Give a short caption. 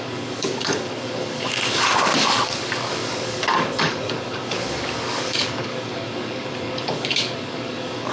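Metal parts clinking and knocking as a replacement electric starter is held against a snowblower engine and its mounting bolts are started by hand. The clicks and knocks come at irregular intervals over a steady background hum.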